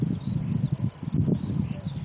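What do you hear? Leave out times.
Crickets chirping in a steady, evenly pulsing high trill, with irregular low rumbles and a few knocks on the microphone.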